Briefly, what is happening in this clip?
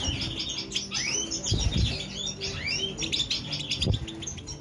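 European goldfinches twittering and chirping continuously in quick, high, sliding notes. A few dull knocks sound among the calls.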